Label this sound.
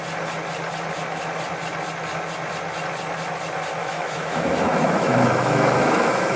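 lathe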